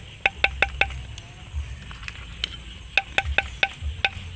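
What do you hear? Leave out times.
Metal spoon tapping and knocking against the rim and inside of a mortar while sticky palm sugar paste is worked off it. The result is about fifteen sharp clicks, each with a short ring, in quick runs of two to five.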